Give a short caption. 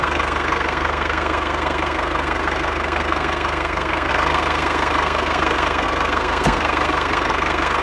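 A steady engine-like running sound, like a small tractor idling, that goes with a miniature homemade toy tractor, broken by a few short clicks.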